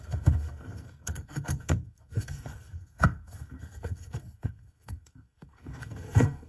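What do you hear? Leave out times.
Plumbing fittings handled under a ceramic basin: a braided stainless flexible tap connector is screwed onto the tap tail and its push-fit end is worked onto a copper pipe.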